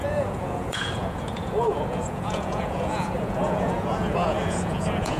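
A metal baseball bat hitting a pitched ball: one sharp ping about half a second in, over murmuring spectators' voices.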